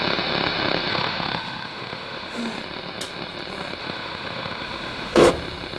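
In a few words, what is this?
impact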